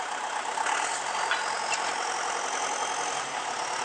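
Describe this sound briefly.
John Deere 6210 tractor's diesel engine running steadily as its front loader tips a van back onto its wheels, with a few knocks and clunks from the van's body as it moves.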